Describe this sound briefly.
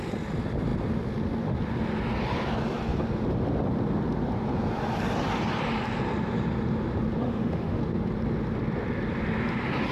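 Wind buffeting the microphone of a road cyclist's camera while riding along a main road, over a steady low hum.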